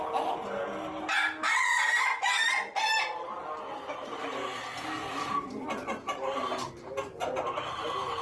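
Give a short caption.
Ayam ketawa (Indonesian laughing chicken) rooster crowing.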